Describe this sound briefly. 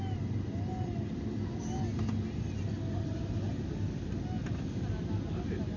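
Airliner cabin noise on the descent to landing: a steady, loud rumble of engines and rushing air, with faint voices in the background.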